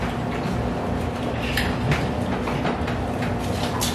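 Table sounds of people eating and drinking: a few small clicks and crinkles over a steady low hum.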